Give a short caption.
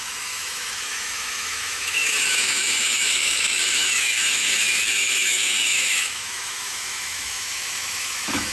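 Angle grinder disc cutting into the welded steel shell of a hermetic LG compressor.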